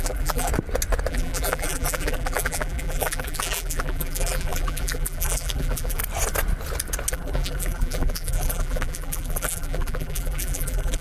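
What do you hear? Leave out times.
Close-miked chewing and crunching of whole shrimp, a dense run of crackly clicks.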